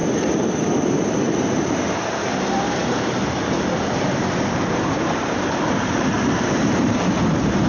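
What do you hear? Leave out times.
Siemens Combino tram running along a city street, heard from inside the passenger cabin: a steady rumble of wheels and running gear.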